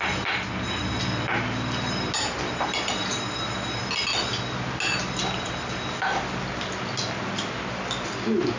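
Eating with spoons: scattered small clicks and taps of cutlery on quail eggs, food and a wooden board, over a steady low hum.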